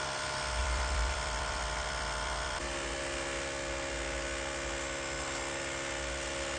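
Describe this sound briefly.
Ryobi battery-powered chemical sprayer's electric pump running steadily, a small-motor whine with several steady tones, pumping coil-cleaner solution out through the wand onto the condenser coil.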